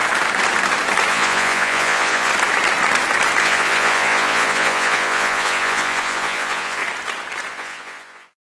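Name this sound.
applause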